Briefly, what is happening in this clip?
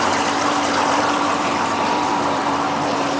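Automatic liquid spray machine running.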